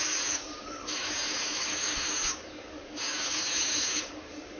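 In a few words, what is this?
airbrush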